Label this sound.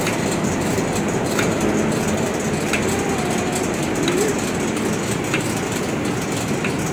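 conveyor belt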